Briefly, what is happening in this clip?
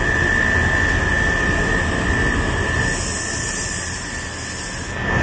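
Split-type aircon outdoor unit running steadily, a constant whine over its hum.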